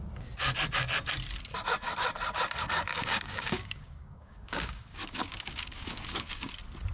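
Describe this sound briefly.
Hand saw cutting a dry dead branch for firewood in two bouts of quick back-and-forth strokes, with sharp cracks and knocks of wood in between.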